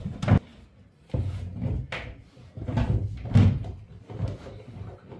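Red plastic body panels of a Çilek car bed being handled and pushed together, with rubbing and a few hollow knocks; a sharp knock comes just after the start and the loudest one a little past halfway.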